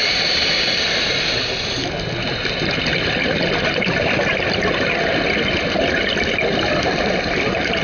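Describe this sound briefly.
Scuba diver breathing through a regulator underwater, heard through a camera housing.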